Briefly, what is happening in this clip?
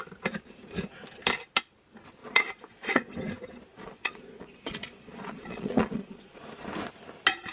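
Metal pry bars clinking and knocking against a wheel rim as a tire bead is levered over it by hand, in many irregular clanks.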